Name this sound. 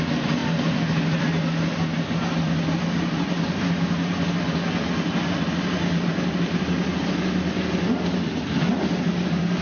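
race car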